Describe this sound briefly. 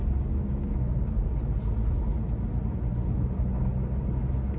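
Car driving, heard from inside the cabin: a steady low rumble of engine and road noise.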